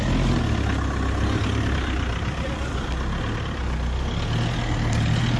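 Off-road 4x4's engine running at low revs, a steady low drone that swells louder just after the start and again near the end.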